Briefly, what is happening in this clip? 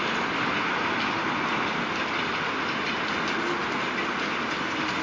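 ED4M electric multiple unit running toward the listener, a steady noise of its wheels on the rails with a few light clicks.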